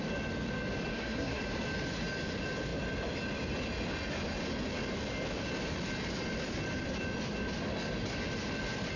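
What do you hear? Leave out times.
Freight cars rolling steadily past a grade crossing, their wheels clicking over the rail joints, with a steady high tone running through it.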